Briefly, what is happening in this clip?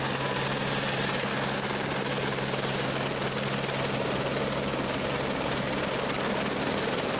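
Eurocopter AS350 helicopter running at ground idle with its rotor turning, a steady high turbine whine over the constant rush and hum of engine and rotor.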